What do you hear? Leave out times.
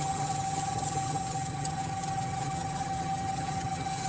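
Cockpit noise of a Sikorsky S-76 twin-turbine helicopter in flight.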